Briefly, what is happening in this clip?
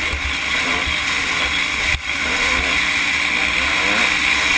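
Dirt bike engine running under way, its pitch wavering as the throttle is worked, with wind buffeting the bike-mounted camera's microphone.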